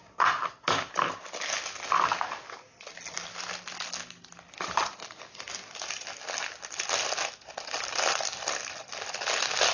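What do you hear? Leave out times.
Crinkly plastic packet being crumpled and pulled at while it is worked open, dense and close to the microphone.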